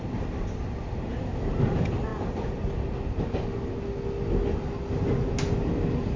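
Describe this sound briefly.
Taiwan Railways EMU800 electric commuter train heard from inside the carriage while running: a steady low rumble of wheels on rail with scattered clicks.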